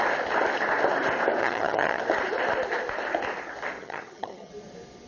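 A room of guests applauding, dying away about four seconds in.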